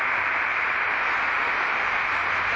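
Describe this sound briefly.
Loud, steady hiss of noise, strongest in the upper-middle range, with no breaks or changes and no words to be made out.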